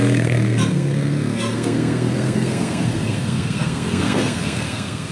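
A small engine running steadily, its hum weakening after about a second, with a few sharp knocks over it.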